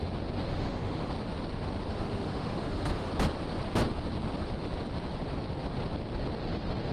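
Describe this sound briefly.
Steady rushing wind noise on a microphone mounted on the bonnet of a moving car, loud throughout.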